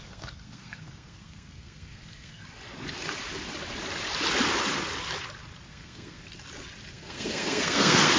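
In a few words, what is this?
ocean waves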